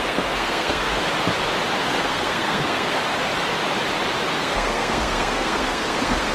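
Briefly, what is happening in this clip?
Steady rush of a rocky mountain river flowing beside the trail, an even wash of water noise.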